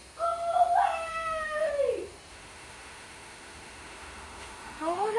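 Kitten meowing once: a long drawn-out call starting about half a second in, held steady and then falling in pitch at the end.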